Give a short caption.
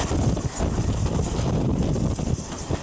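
Steam-hauled heritage train running at speed, heard from a coach window just behind the locomotive: a loud, steady rumble of wheels on rail with many short knocks.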